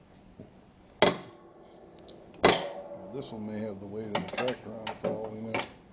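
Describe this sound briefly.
Long-handled ratchet wrench working a long bolt out of a John Deere 5520 tractor's frame.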